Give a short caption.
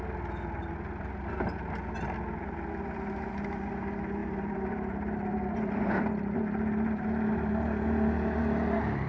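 Massey Ferguson 260 Turbo tractor's diesel engine running steadily as the tractor drives with a rotavator hitched behind.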